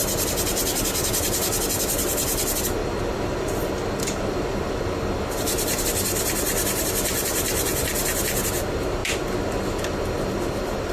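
A thinner-soaked cotton swab scrubbing flux off a laptop motherboard: two stretches of fine, rapid scratching, the first at the start and the second from about five and a half to eight and a half seconds in. A sharp click sounds just after the second stretch, over a steady background hiss.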